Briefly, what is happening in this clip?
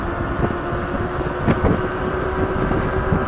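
Kaabo Wolf Warrior 11 electric scooter's two hub motors whining under way.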